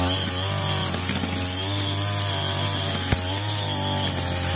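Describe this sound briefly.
Backpack brush cutter's small two-stroke engine running at high revs while its trimmer head cuts grass, the engine pitch wavering up and down as the head is swung through the grass.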